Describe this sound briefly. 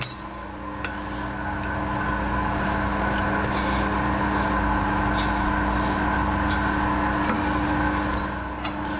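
Steady hum of a running rotary phase converter, with light metal taps and scrapes from a tool on a motor's pressed-steel fan cover.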